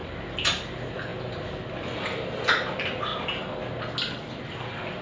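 Eating by hand at a table of steel plates and bowls: a few light clicks and wet smacks, irregularly spaced.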